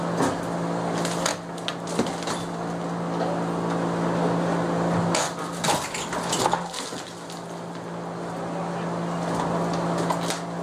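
Demolition sounds: scattered sharp knocks and cracks of wood being broken or dropped, several in a row, over a steady machine hum that drops away briefly around the middle.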